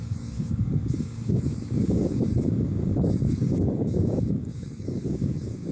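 Compressed-air spray gun hissing as it sprays sanding sealer onto plywood, the spray cutting off briefly about four times as the trigger is let go, over a low, uneven rumble.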